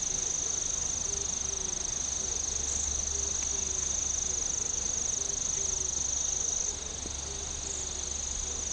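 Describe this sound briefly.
Insects droning: a steady, high-pitched buzz.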